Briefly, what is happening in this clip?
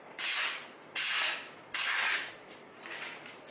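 Sharpened scissors test-cutting a sheet of newspaper.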